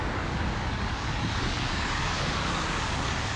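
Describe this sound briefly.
Road traffic: a steady low rumble.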